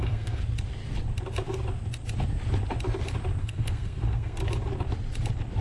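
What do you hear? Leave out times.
Wind buffeting the microphone of a GoPro action camera on a moving Kona mountain bike, a steady low rumble, with tyres rolling over the trail and the bike rattling in quick clicks.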